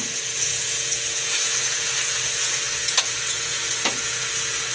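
Marinated chicken thighs sizzling steadily as they pan-fry in a little oil, just turned to brown the other side. The tongs click lightly against the pan twice, a little after three and four seconds in.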